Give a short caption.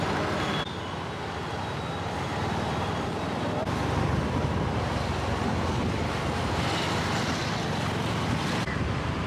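Busy town street: motorcycles and other traffic passing steadily, with people's voices in the background. The background changes abruptly a few times.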